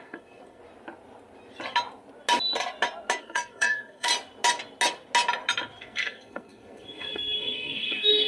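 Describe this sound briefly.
Blacksmith's hand hammer striking iron on a small anvil.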